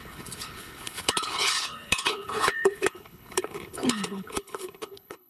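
Enamelled metal lid clinking and scraping against the rim of an enamel cooking pot as it is set on, a series of sharp metallic clinks with brief ringing. The sound cuts off suddenly near the end.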